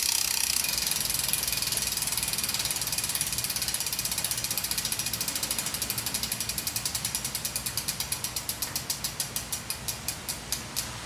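2013 Mavic Ksyrium SLS rear hub freewheeling, its two pawls clicking over the ratchet as the wheel spins without pedalling. The clicking starts as a fast, even buzz and slows steadily into separate clicks, fewer and fewer each second, as the wheel coasts down toward a stop.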